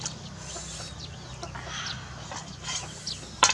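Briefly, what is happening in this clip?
Chickens clucking, with short chirping calls throughout.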